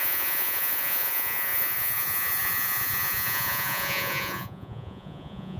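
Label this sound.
angle grinder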